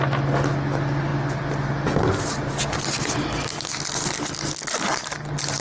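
A trading card pack's wrapper torn open and crinkled by hand, giving a dense crackling through the second half. A single sharp tap about two seconds in is the loudest moment.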